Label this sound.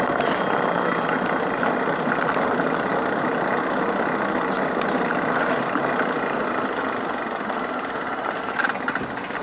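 street ambience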